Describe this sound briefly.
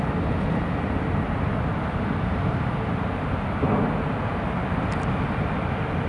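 Steady low rumble of the ro-pax ferry Mecklenburg-Vorpommern's engines and propellers churning the water as it manoeuvres into its berth.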